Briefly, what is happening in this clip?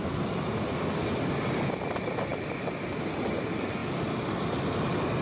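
Motorcycle ride noise at road speed: engine running under rushing wind on the microphone.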